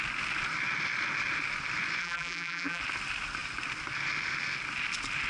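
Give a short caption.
Steady rush of wind and tyre-on-road noise from a road bike ridden at about 25 mph, heard on a camera mounted on the bike.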